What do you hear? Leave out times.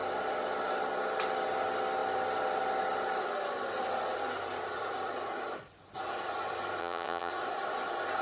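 Diesel engines of a tipper truck and a bulldozer droning steadily, the pitch shifting a little as they work.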